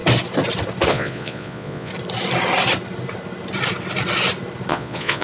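A taped cardboard shipping box being handled and slid across a table while its packing tape is pulled and ripped open: a string of short scraping, rustling and tearing noises with a few sharp knocks.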